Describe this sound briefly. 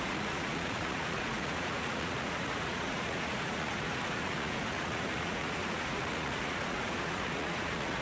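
Steady rushing airflow over a camera mounted on the outside of a small plane in flight, an even roar with no distinct engine note.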